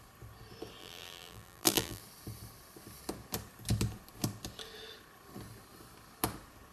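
QiYi Mofangge WuQue 4x4 speedcube being handled and turned: a scattering of sharp plastic clicks and clacks, the loudest about one and a half seconds in.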